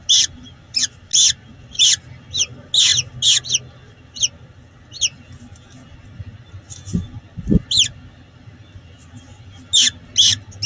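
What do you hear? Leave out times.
Newly hatched peregrine falcon chick peeping.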